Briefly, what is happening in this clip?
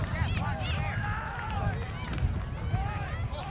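Indistinct voices of many people calling and talking across a soccer field, none clear enough to make out, over a steady low rumble of wind on the microphone.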